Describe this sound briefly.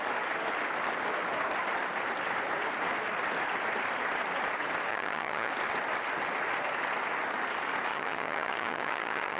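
Steady applause from a large audience.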